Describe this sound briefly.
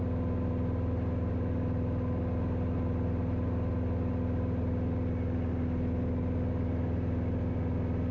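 Light training aircraft's piston engine and propeller running at constant power: a steady, unbroken drone with a fixed hum.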